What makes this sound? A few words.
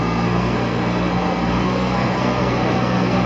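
backhoe engine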